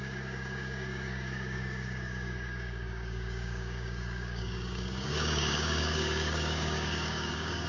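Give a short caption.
A car door shuts.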